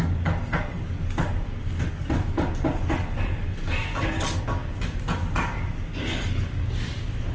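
Chopsticks clicking and tapping against plastic food containers, with eating noises, over a steady low hum.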